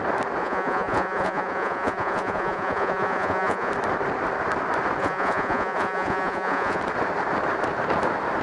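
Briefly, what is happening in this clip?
Steady road noise of an open-top tour bus driving through a road tunnel, with frequent crackling pops throughout and a faint steady hum in the first part.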